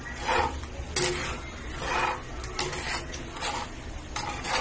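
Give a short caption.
Metal spoon scraping and stirring in a wok of oil and sugar that is melting down to caramel.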